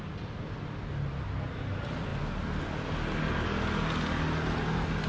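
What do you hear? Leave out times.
City street traffic: motor vehicles running along a cobblestone street.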